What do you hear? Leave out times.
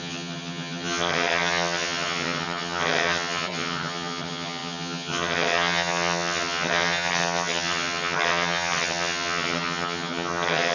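Late-1970s Chrysler Sno-Runner's two-stroke engine running and being blipped with the throttle again and again, its pitch climbing and dropping back each time.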